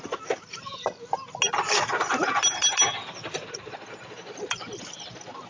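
Mason's steel trowel clinking against fired clay bricks and scraping mortar as bricks are set and tapped into place: a handful of sharp, short clinks, some ringing briefly.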